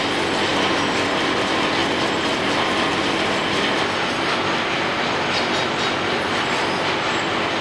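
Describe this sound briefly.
Steady, continuous mechanical running noise: a dense clatter over a low hum, holding at an even level throughout.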